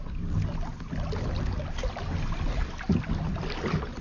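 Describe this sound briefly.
Sounds of a kayak on the water: a steady low rumble with faint scattered clicks and knocks from rod-and-reel handling.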